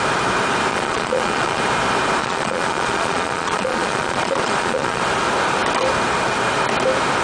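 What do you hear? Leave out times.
Light clicks at irregular spacing, several in quick pairs, as the car PC's on-screen menu pages are clicked through, over a steady hiss of computer and room noise.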